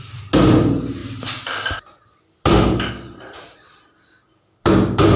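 Sharp blows against a wooden door: two separate impacts, each dying away and then breaking off abruptly, followed near the end by a quicker run of repeated knocks.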